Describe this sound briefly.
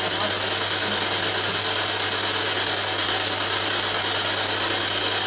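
Ghost box (spirit box) radio scanning through stations.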